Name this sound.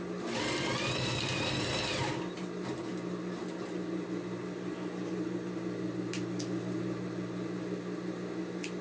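sewing machine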